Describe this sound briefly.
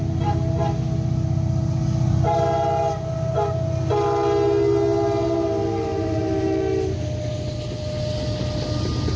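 CSX SD70MAC diesel locomotive sounding its horn in long blasts as it approaches.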